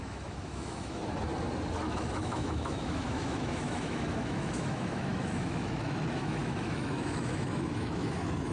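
Airport people-mover tram arriving at the station platform: a steady rumble that grows louder about one and a half seconds in and holds as the tram pulls in and stops, with a brief higher whine or squeal around two to three seconds in.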